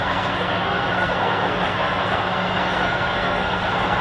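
Heavy machinery engine running steadily: a constant low hum under an even rush of noise, with no change in pace.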